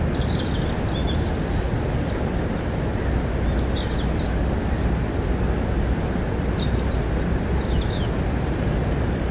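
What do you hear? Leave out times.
River water flowing with a steady rushing sound, with birds giving many short, high chirps scattered through it.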